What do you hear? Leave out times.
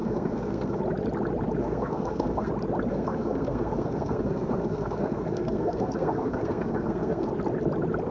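Steady fish-tank water ambience: an even, muffled bubbling and burbling with fine crackles, without change.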